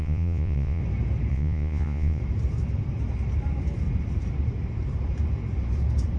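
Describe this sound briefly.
Cabin noise of a Shinkansen bullet train running at speed: a loud, steady low rumble with a faint high whine over it.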